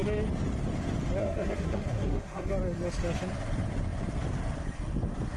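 Steady low rumble of a vehicle in motion, with a voice singing wavering, held notes over it on and off.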